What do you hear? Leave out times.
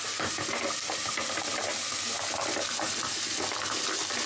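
Food sizzling in a frying pan while a utensil stirs it, clicking and scraping against the pan.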